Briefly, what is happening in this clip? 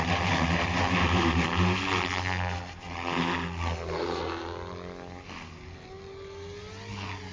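OMP M4 electric RC helicopter in flight: rotor blades whooshing over the whine of the motor and gears, rising and falling in pitch as it manoeuvres.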